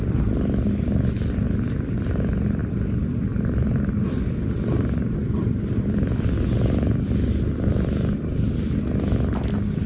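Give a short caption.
Tabby kitten purring steadily and without break while being stroked and tickled on the belly.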